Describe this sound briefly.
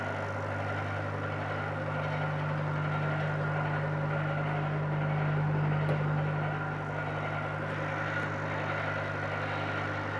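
Automatic tapping machine with a vibrating linear feeder running: a steady machine hum and buzz with a fast, even rattle of parts in the feeder.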